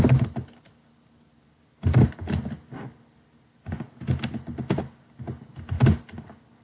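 Typing on a computer keyboard: short bursts of keystrokes with pauses between them, the loudest run right at the start.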